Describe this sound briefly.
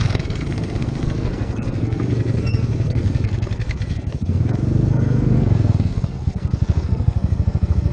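ATV engine running steadily under load while towing a dirt bike on a strap, with wind and trail noise while moving.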